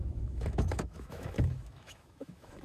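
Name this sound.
pickup truck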